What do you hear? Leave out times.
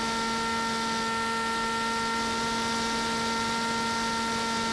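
Model airplane's motor and propeller running at a constant, steady pitch in cruising flight, with wind rushing over the airframe, heard from the onboard camera.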